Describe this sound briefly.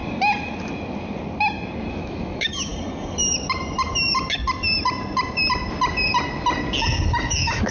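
A flock of waterbirds on a lake calling, noisy and loud.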